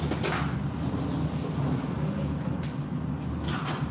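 Steady low hum of a tabletop nail dust collector's fan running, with a few faint clicks and rustles as metal and wooden cuticle tools are handled.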